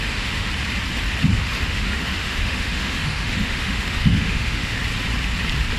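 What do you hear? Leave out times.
Water cascading down the stone steps of a stepped fountain into a pool: a steady splashing hiss, with a few short low rumbles of wind on the microphone.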